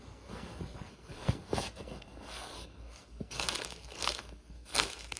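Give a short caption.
Plastic bags and bubble wrap crinkling and rustling in irregular bursts as packed items are handled and pulled out of a suitcase.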